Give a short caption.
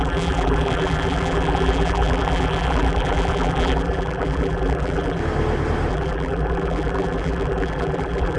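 CH-53 heavy-lift helicopter running close by, a loud dense rotor and turbine noise with heavy low rumble.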